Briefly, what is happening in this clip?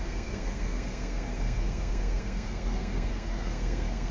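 Steady machine hum with a low rumble and a constant noisy hiss, unchanging throughout.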